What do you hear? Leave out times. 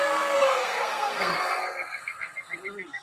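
Radio-controlled model speedboat's motor whining at speed over the hiss of its spray.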